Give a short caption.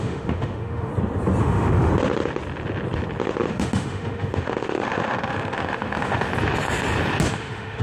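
Fireworks display: aerial shells bursting one after another in an irregular string of bangs and booms over a continuous rumble.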